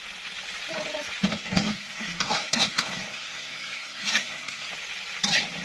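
Hot oil sizzling steadily in a wok of frying chicken, with a metal slotted spatula scraping and clinking against the wok several times as pieces are lifted out.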